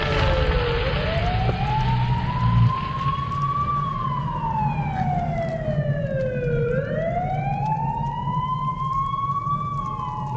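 Wailing siren, its pitch sliding slowly down and back up about once every six seconds, over a steady low rumble. Near the end a steady tone comes in alongside it.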